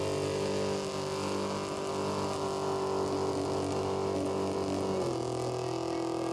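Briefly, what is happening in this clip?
Ford XD Falcon's 351 V8 held at high, steady revs during a burnout, the rear tyres spinning and smoking.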